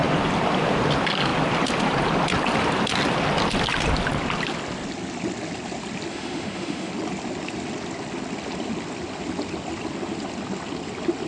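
Steady rushing of a stream, with a few sharp clicks in the first half; the sound drops a little quieter about four and a half seconds in.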